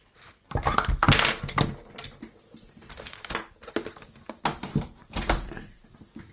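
Knocks, clunks and rattles of a hard-plastic cordless-drill battery charger and an opened battery pack being moved about and set down on a workbench mat. The loudest cluster of clatter comes about a second in, followed by scattered single knocks.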